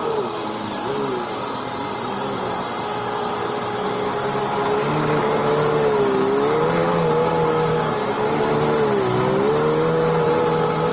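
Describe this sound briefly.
Hoover WindTunnel Plus upright vacuum cleaner switched on and pushed over shredded paper on carpet. The motor starts suddenly and runs steadily, its pitch dipping and recovering several times as the vacuum is pushed through the paper.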